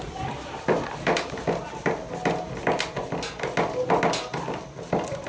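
Claw hammer lightly tapping a small nail through a plastic fitting into the wooden sewing-machine table top: a string of sharp, irregular taps, about two or three a second.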